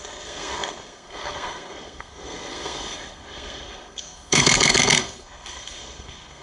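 A short burst of automatic airsoft gunfire, a rapid string of shots lasting under a second, about four and a half seconds in.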